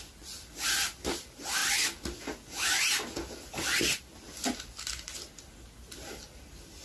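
Macrame cord sliding through a knot as it is pulled tight: several short rasping zips of cord rubbing on cord, some rising in pitch.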